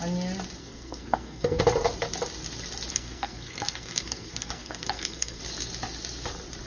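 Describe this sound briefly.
Sliced ginger and onion sizzling in hot olive oil in a nonstick pan: a steady frying hiss, with the spatula scraping and tapping against the pan as the pieces are stirred.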